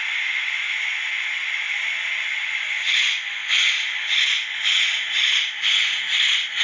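Steam locomotive sound for a model 141 TA tank engine: a steady hiss of steam, then rhythmic exhaust chuffs begin about two and a half seconds in, two to three a second, as the engine pulls away.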